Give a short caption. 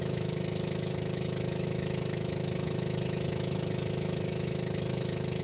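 Engine of a motorized outrigger fishing boat running steadily under way, loud and even throughout.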